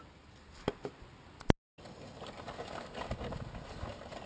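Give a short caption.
A few light metal knocks and clinks as a steel T-post is handled in its black ABS pipe guide. After a sudden cut, irregular scuffing and rustling as the worker moves beside the driven post.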